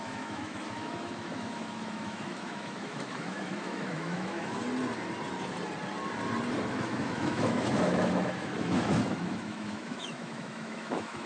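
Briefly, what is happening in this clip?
Interior sound of a MAN A95 Euro 6 bus under way: steady engine and drivetrain hum whose pitch rises and falls as it pulls away and changes speed.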